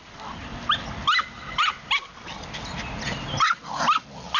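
A dog yapping: about eight short, high-pitched yips in two quick groups, with a pause of about half a second in between.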